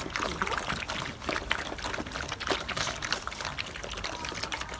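A litter of puppies eating together from one bowl: a dense, irregular patter of many small lapping and chewing clicks.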